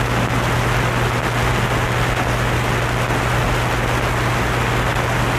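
Steady hiss with a constant low hum and a few faint crackles: the background noise of an old film soundtrack.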